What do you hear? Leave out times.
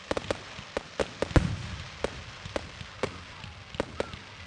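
Aerial fireworks going off in a rapid, continuous stream of sharp pops and crackles, with a few deeper booms.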